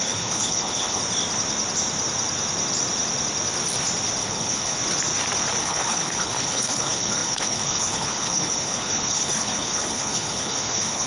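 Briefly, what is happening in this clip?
Steady, high-pitched chorus of insects trilling without a break.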